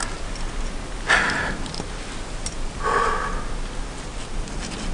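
A rock climber breathing hard while climbing a crack, with two loud, breathy exhales about two seconds apart.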